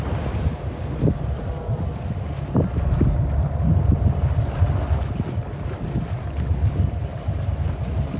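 Open-water ambience from a whale-watching boat: a steady low engine hum and rumble with wind on the microphone, broken by a few short splashes or knocks of water against the hull. It cuts off suddenly at the end.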